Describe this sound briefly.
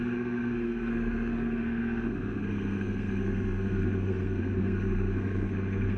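Outboard engine of an Allison XB2002 performance boat running at speed, with wind and rushing water. The engine note holds steady, shifting slightly up or down a few times.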